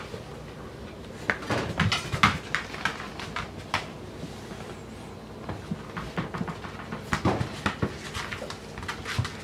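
Llewellin setter puppies scuffling at play over a plush toy: scattered claw clicks, scrapes and knocks on the kitchen floor, in two busy spells with a quieter stretch between.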